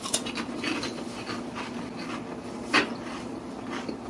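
A person chewing food with the mouth, faint small crackles and clicks, with one sharper click about three seconds in.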